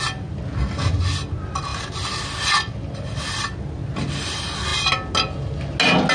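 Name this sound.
trowel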